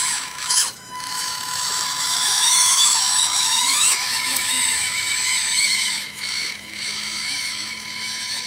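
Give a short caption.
Axial SCX24 1/24-scale RC crawler's small electric motor and gear drive whining as it crawls over paving stones, the pitch shifting with the throttle.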